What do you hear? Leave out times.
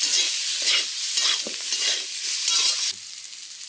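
Bitter gourd and potato slices frying in oil in a steel kadhai.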